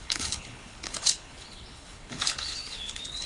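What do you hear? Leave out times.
Light rustles and taps of paper cut-out puppets being slid and knocked about a cardboard toy theatre.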